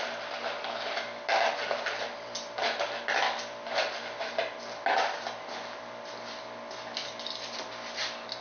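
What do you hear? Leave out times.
Scattered small metal clinks and clicks of bolts, nuts and washers being handled as a fiberglass wing mold is unbolted.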